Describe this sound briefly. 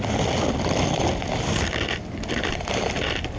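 Irregular crinkling and crunching close to the microphone: pretzels being eaten out of a snack bag.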